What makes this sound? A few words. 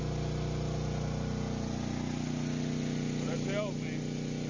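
portable generator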